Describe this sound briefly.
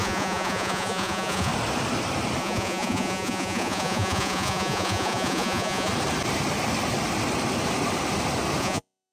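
Waterfall: a mountain stream cascading over rock slabs and boulders in a steady rush of falling water.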